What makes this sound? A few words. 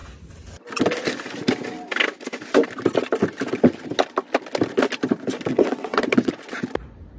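basketball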